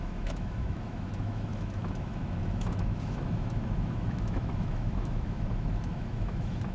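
2005 Corvette Z51's 400 hp LS2 V8 running steadily as the car drives, heard from inside the cabin. The sound fades out near the end.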